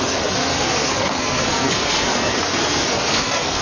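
Lamb mince ragout cooking in a pan on the stove as it is stirred, against a steady rushing noise, with a few faint clinks of the spoon on the pan.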